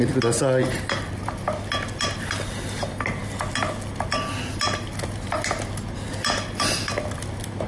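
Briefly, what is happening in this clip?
Wooden spatula beating thick choux paste in a stainless steel saucepan, with irregular knocks and scrapes against the pan's side as the eggs are worked into the dough.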